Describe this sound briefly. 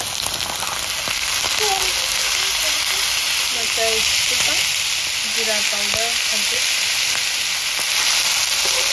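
Mushroom stir-fry sizzling steadily in a hot oiled frying pan, with a spatula clicking against the pan now and then as it is stirred.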